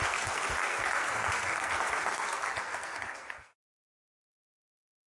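Audience applauding, a dense patter of many hands clapping, which fades slightly and then cuts off abruptly after about three and a half seconds.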